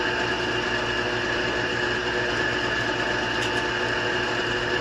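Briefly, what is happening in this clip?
Tractor engine running with the PTO driving a Grain-O-Vator feed cart's auger: a steady mechanical drone with several held, whining tones, as the auger runs with little or no feed for a first test.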